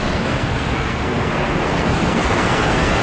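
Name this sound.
ocean waves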